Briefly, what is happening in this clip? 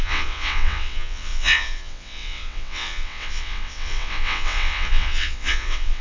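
Scrambling on granite: gloved hands and boots scuffing, scraping and knocking on rock in irregular clicks and rustles, over a steady low rumble.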